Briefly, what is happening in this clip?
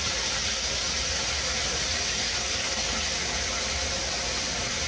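Eggs frying in a skillet over cooked meat and vegetables on an electric burner: a steady sizzle.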